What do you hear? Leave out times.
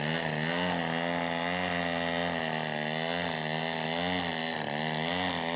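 DLE 111 twin-cylinder two-stroke gas engine of a one-third-scale clipped-wing Cub RC plane, growing louder as the plane comes close.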